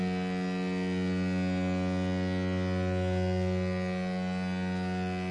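San Jose Sharks' goal horn blasting one long, low, steady note, starting abruptly.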